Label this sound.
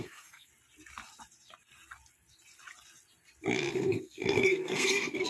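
pig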